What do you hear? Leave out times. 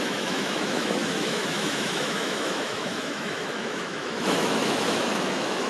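Sea waves surging and washing against shore rocks in a steady rush of surf.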